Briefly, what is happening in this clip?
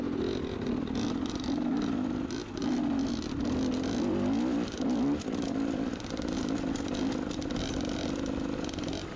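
Dirt bike engine running hard, its pitch rising and falling constantly as the throttle is worked, with scattered short clicks and clatter over the top.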